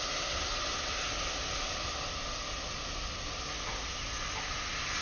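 Pre-cooked butternut squash cubes tipped into a pot of hot coconut oil and onions, setting off a steady sizzle with a hiss of steam.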